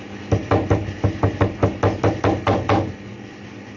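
About a dozen quick, light knocks, roughly five a second and loudest near the end, from hands working the sliding stop and its small metal fitting on a drilling jig.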